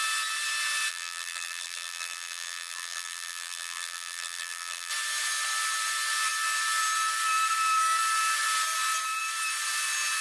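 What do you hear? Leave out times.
Trim router on a Shapeoko XXL CNC cutting half-inch MDO plywood with a 1/8-inch single-flute bit, a steady high-pitched whine over the hiss of a wet vacuum sucking up the chips at the bit.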